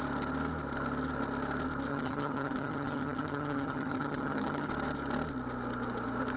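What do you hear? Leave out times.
Gas Gas 450 Wild HP enduro motorcycle's single-cylinder four-stroke engine running under load on the move.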